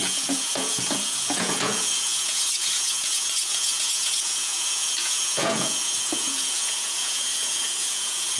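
Kitchen tap running in a steady stream onto raw quails in a plastic colander as they are rinsed by hand, with a few knocks from handling the colander. The water cuts off sharply near the end as the tap is shut.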